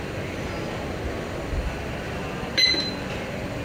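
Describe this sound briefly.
Three sharp clinks, each with a brief high ringing note.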